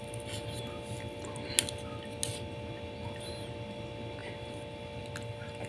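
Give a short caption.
Eating sounds: a plastic spoon clicking and scraping on a plate of rice.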